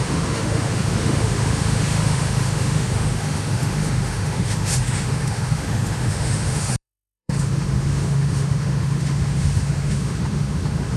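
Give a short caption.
Steady low engine hum over outdoor background noise.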